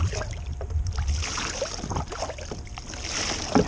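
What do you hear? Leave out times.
Hands splashing and swishing in the sea beside a kayak while rinsing a mackerel.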